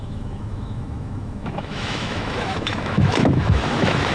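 Rustling of clothing and seat as a person leans across a car seat, swelling about two seconds in, with a quick cluster of soft knocks a little past three seconds in as the loudest part.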